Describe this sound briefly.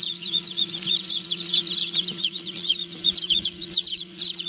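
A large flock of young fancy-breed chicks peeping constantly, many high chirps overlapping, over a steady low hum.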